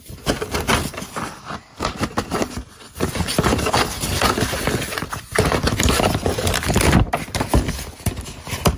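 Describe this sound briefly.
Paper instruction booklet of a plastic model kit being handled and its pages turned: irregular rustling of paper with many small clicks and knocks of fingers on the pages.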